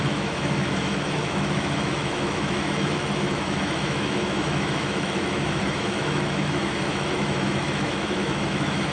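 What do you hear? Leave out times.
Kearney & Trecker K 2HL horizontal milling machine taking a heavy cut, its arbor-mounted cutter milling steadily through the workpiece under power table feed, at a 0.200-inch depth of cut and 3.5 inches per minute. The spindle drive makes a steady low drone, and the cutter's chip noise runs over it.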